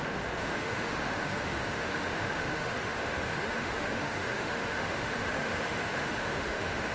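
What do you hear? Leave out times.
Steady, even rain falling.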